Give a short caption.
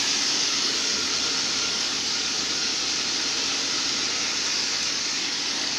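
Seven-fan paddy thresher running.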